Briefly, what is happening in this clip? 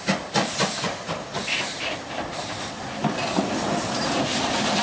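BR Standard Class 5 steam locomotive 73096 getting under way: its exhaust beats start slow and single.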